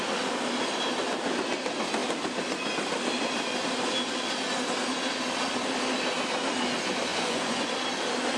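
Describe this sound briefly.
Tank cars of a CSX ethanol train rolling steadily past: steel wheels rumbling and clattering on the rails, with thin high wheel squeals now and then.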